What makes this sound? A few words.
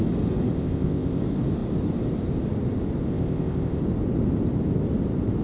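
ocean surf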